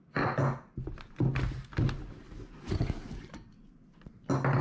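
Shoe trees being pulled out of leather work boots and the boots moved about on kraft paper: a few short rustling scrapes, about half a second in and again near the end, with a couple of sharp knocks in between.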